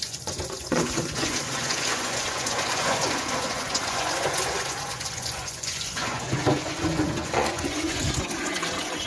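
Water running from a wall tap into a plastic bucket as a steel pot is rinsed in it, with a few sharp knocks of metal against the bucket.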